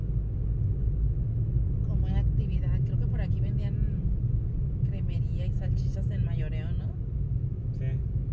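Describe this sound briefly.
Car cabin noise while driving: a steady low rumble of engine and road. Voices talk quietly at times over it.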